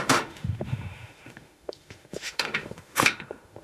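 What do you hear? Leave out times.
Impact wrench hammering a staked 32 mm CV axle nut loose.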